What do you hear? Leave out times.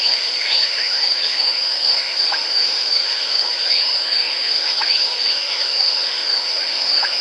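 Outdoor insect chorus: a continuous high-pitched trill, with many short chirps and calls scattered through it.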